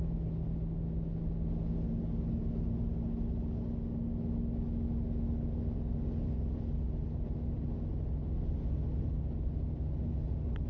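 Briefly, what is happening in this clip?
Plymouth Scamp cruising at highway speed, heard from inside the cabin: a steady low drone of engine and road noise.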